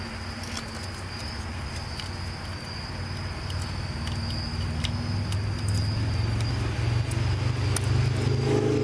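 Subaru Outback's EJ25D flat-four engine running, heard close up in the engine bay, growing louder about five and a half seconds in. The uploader calls it the classic piston slap, a knocking that rises and falls with the revs, in an engine with 243,000 miles on it.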